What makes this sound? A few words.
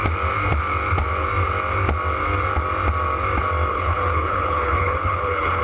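car engine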